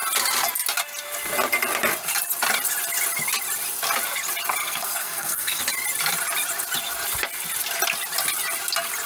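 Dishes and cutlery clinking and clattering as they are rinsed at a kitchen sink and put into a dishwasher, over the steady hiss of running tap water.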